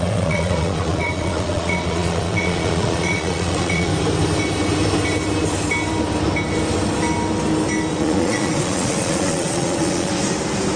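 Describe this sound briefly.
Union Pacific diesel-electric locomotives, an AC44CWCTE and an SD70ACe, working under load up a grade as the train approaches and passes close by. Their engines make a loud, steady drone.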